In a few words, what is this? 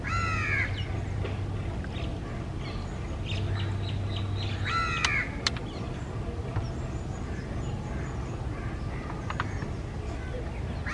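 crow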